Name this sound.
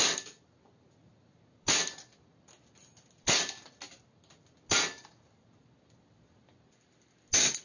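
airsoft pistol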